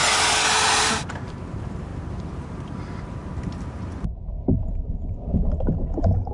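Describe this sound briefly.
Water in a plastic bucket being stirred and sloshed as a lit bulb is held under, heard partly through a submerged camera.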